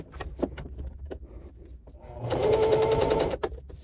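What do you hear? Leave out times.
Singer electric sewing machine topstitching through canvas at a steady speed.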